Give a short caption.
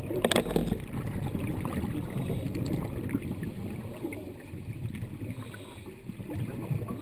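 Scuba diver breathing through a regulator underwater, heard through a camera's waterproof housing.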